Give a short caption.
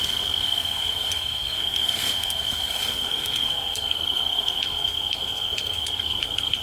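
Crickets trilling steadily at one high pitch through the evening field sound, with scattered faint clicks.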